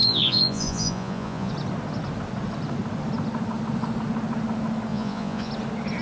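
Outdoor ambience: a steady low drone with a faint hum running under it, and a small bird singing quick falling chirps at the start and again near the end.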